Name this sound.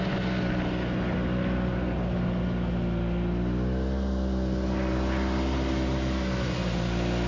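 snowmobile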